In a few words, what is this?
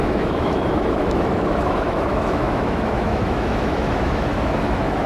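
city ambience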